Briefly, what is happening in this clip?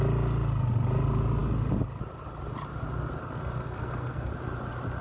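Motorcycle engine running, cutting in suddenly.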